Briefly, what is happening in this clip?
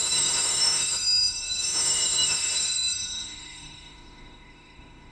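Altar bells rung at the elevation of the chalice during the consecration.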